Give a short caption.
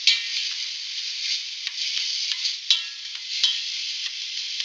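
Diced onion and garlic sizzling in hot olive oil in a stainless steel pot, sautéing. A wooden spoon stirs and scrapes against the pot with a few irregular knocks, each making the pot ring briefly.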